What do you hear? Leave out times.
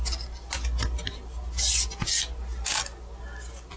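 A small paperboard cosmetics box being opened and handled by hand, and the blush palette taken out: quiet, scattered short scrapes, rustles and clicks at an uneven pace.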